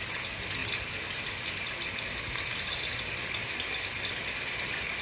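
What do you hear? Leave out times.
Fish pieces sizzling as they fry in hot oil in a karahi.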